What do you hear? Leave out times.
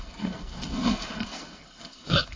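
Pigs grunting in short, irregular calls as they eat from a plastic trough, with chewing and snuffling.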